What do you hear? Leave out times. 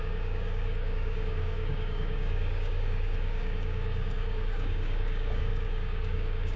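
Boat engine idling: a steady low drone with a constant higher hum above it.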